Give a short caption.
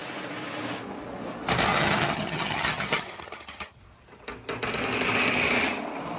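Billiard balls clacking as they are handled and dropped into a clear plastic tube: separate sharp knocks, each with a brief ring.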